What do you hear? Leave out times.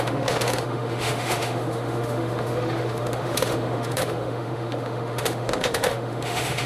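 Small pieces of lava rock dropped one at a time into a small plastic water bottle, making irregular light clicks and rattles against the plastic, over a steady low hum.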